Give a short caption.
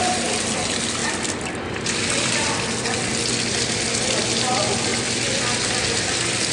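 Foot-wash shower head spraying a steady stream of water onto bare feet and a rubber mat.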